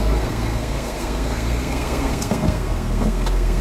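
Jeep Wrangler engine running steadily at low revs, heard from inside the cab, while it pulls a Jeep stuck in mud on a tow strap.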